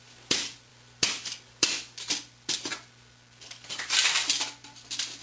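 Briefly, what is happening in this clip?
Wesco leather boots stomping and grinding on a broken 1980s word processor: irregular heavy impacts with plastic crunching and metal parts clattering and clinking on concrete, coming in quick runs.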